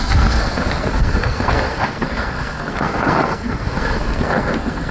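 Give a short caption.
Mountain bike ridden fast down a wet dirt singletrack: tyre noise and knocks and rattles of the bike over bumps.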